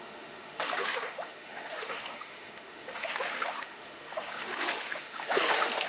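Water sloshing and splashing around a wader's legs as he moves and steps in shallow river water, in several uneven bursts beginning about a second in and growing louder near the end.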